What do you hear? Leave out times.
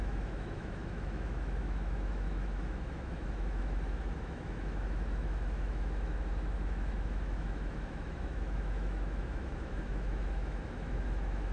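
Tugboat's diesel engines, which drive Voith Schneider propellers, running steadily: a low, even rumble heard from the wheelhouse.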